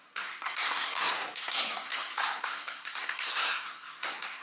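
Irregular rustling and clattering of boxes, packaging and objects being handled and rummaged through, several short noises a second, fading out near the end.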